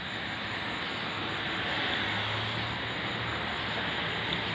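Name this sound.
ambient noise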